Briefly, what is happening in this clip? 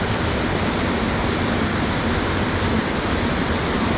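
Mountain stream rushing steadily over a small cascade into a pool, running high with rain and snowmelt.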